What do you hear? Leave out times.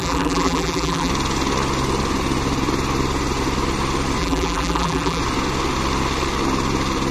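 Helicopter idling on the ground with its rotor turning: a loud, steady engine and rotor noise that does not change.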